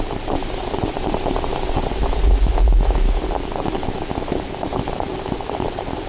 Utena, Lithuania, sound of ice on frozen lake
mics contacted to ice